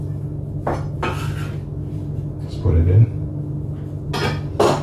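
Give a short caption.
Kitchen knife scraping and clinking against a ceramic dish as chopped cherries are pushed off a wooden chopping board into it. Several separate scrapes and clinks.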